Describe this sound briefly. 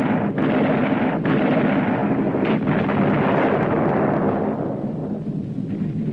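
Battle sound of dense gunfire and explosions: a continuous din of shots and blasts.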